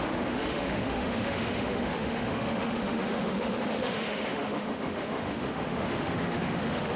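Freight train cars rolling past close by: a loud, steady rumble and clatter of steel wheels on the rails.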